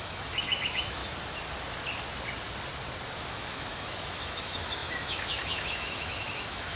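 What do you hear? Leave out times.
Wind blowing through trees with leaves rustling, a steady noise with a low rumble underneath.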